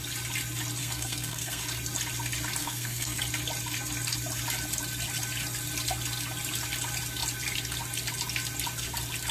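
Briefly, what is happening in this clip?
Steady running water, an even rush with fine trickling and splashing.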